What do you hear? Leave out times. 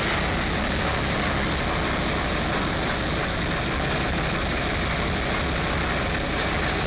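Antonov An-2's nine-cylinder Shvetsov ASh-62 radial engine running steadily on the ground, with its propeller turning.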